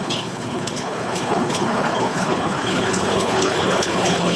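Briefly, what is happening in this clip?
Porcelain bowls and metal utensils clinking and clattering as bowls are set out and filled on a stainless-steel counter, over steady kitchen background noise.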